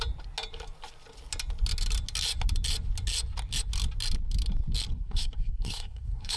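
Hand socket ratchet clicking in repeated quick runs as it drives a nut on a terminal.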